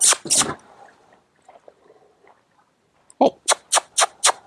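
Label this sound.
tongue clicks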